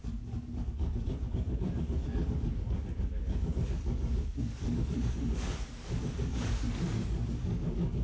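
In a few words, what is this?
plastic sheet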